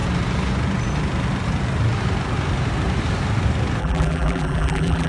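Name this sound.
motorcycle traffic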